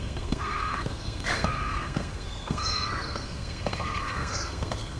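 A crow cawing about four times, roughly a second apart, with small birds chirping faintly in between.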